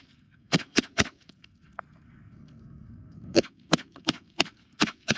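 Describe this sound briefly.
A .22 LR rifle fired in quick strings of sharp cracks. There are three shots.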